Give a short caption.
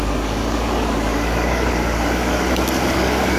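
JCB backhoe loader's diesel engine running hard, its pitch rising and falling as the front loader bucket pushes into roots and brush.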